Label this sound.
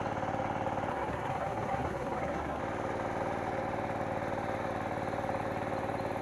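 hand tractor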